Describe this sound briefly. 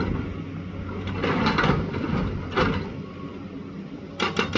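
Tracked excavator with a hydraulic rock breaker. The diesel engine runs under a few knocks.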